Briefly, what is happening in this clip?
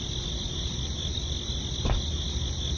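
Steady chorus of insects chirring, like crickets.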